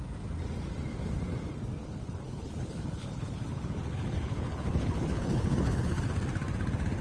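Vehicle on the move with heavy wind rumble on the microphone, growing louder in the second half and cutting off suddenly just before the end.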